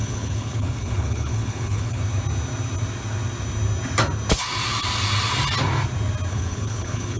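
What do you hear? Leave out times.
OKK VM-5 II CNC vertical machining center running with a steady low hum and a faint high whine.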